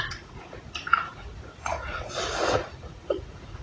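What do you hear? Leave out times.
Close-up eating sounds of a person eating noodles: wet chewing noises in short bursts.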